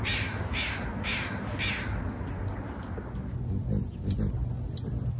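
A crow cawing four times in quick, even succession, followed by a few sharp high clicks.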